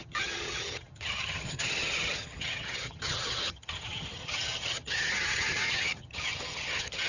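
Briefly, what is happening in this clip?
Irregular mechanical clicking and rattling of hand work with tools on the battery's cell terminals and busbars, in short bursts with a few brief high squeals of metal.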